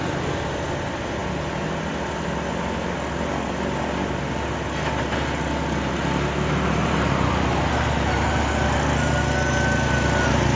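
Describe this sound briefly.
Diesel engine of a UD Trucks Quester tractor unit running steadily under load as it hauls an excavator on a lowbed trailer.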